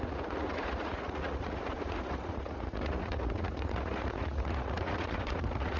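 Wind buffeting the phone's microphone on a moving two-wheeler, over a low rumble of road and engine. A high steady tone sounds near the end.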